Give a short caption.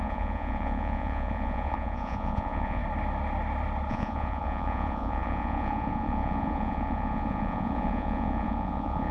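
Amphibious bus engine running steadily under load as the bus motors through the water.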